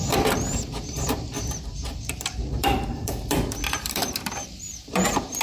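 Metal scraper blade prying and scraping a swiftlet nest off a metal sheet: irregular sharp scrapes and clicks. Short high chirps from swiftlets repeat about twice a second throughout.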